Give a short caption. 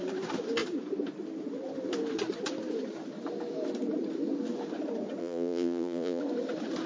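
Many domestic pigeons cooing together in a loft, a continuous overlapping chorus of low, wavering coos.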